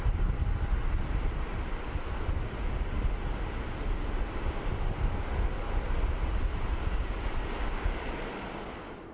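Jet airliner engines running steadily as the aircraft taxis, a deep rumble under a broad hiss. It eases off near the end and drops away abruptly at a cut.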